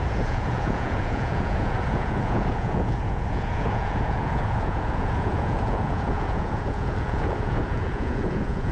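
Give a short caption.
Steady wind rush buffeting a chest-mounted action camera's microphone, mixed with the rolling noise of a mountain bike descending.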